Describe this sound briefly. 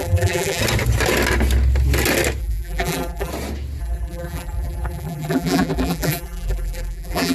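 Stacked plastic bowls, trays and plates being handled and shifted on a shelf.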